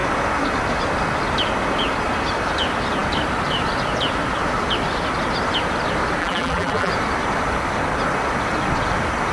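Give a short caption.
Steady running hum of a standing JR Freight EF65 electric locomotive at the head of a container freight train.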